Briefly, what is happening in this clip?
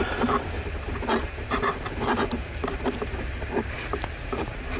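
Old display adhesive strip being peeled and picked off the aluminium frame edge of an iMac: faint scratching with scattered small clicks and ticks.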